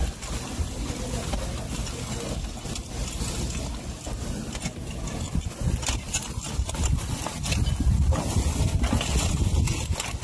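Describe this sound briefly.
Metal tongs clicking and scraping against lobster shells and the grill grate as whole lobsters are turned on a gas grill, over a steady hiss.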